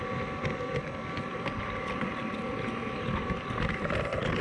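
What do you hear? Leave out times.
Small electric motor of a G scale model tram running with a steady whine, heard from on board, with the wheels rattling and clicking along the track.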